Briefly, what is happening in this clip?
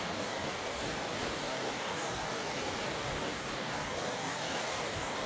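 Muddy floodwater rushing in a swollen river, a steady noise of turbulent water.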